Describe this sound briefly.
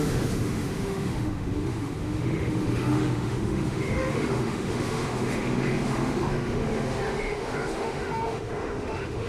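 Several IMCA stock car engines running steadily at low revs as the cars roll slowly around the dirt track, with voices faintly over them.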